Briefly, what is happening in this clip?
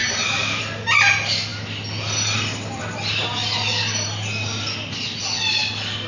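Many birds calling at once in a dense, overlapping chorus of shrill squawks, squeals and chirps.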